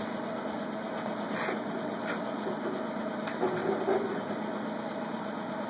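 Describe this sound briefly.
Plastic ball rolling and rattling around the circular plastic track of a Turbo Scratcher cat toy as a cat bats it, with many small clicks.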